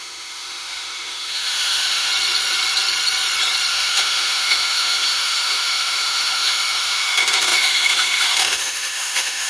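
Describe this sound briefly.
Cordless drill boring holes into the metal grill guard.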